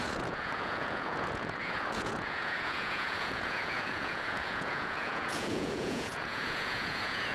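Loud, rough wind rushing and buffeting over the microphone of a radio-controlled plane's onboard camera in flight.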